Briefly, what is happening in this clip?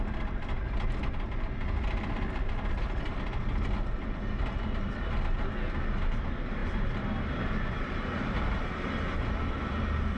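Lynton and Lynmouth Cliff Railway's water-balanced funicular car running down its track: a steady rumble of the wheels on the rails, with light clicks throughout.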